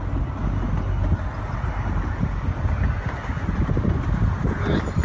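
Miniature ride-on train carriages rolling along the track, a steady rumble with irregular small knocks and clatters from the wheels, with wind buffeting the microphone.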